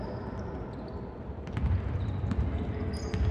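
Basketball being dribbled on a hardwood gym floor, repeated bounces with a few sharper impacts in the second half, ringing in a large hall.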